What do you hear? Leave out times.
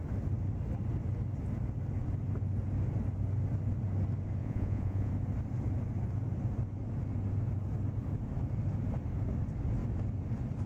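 Steady low rumble of an N700-series Shinkansen running at speed, heard from inside the passenger cabin.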